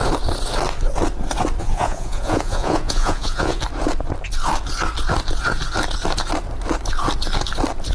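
Close-miked biting and chewing of chunks of frozen freezer frost ice: a rapid run of crisp crunches, several a second, loudest about one and a half seconds in.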